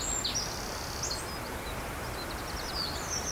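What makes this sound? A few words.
bird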